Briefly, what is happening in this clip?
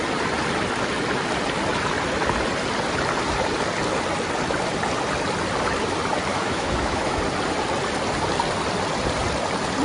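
Shallow rocky stream running over stones.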